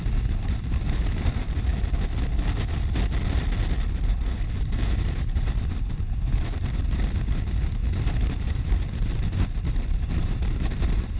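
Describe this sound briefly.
Police motorcycle riding at motorway speed: a steady rush of wind over the camera's microphone, with the engine and road noise underneath.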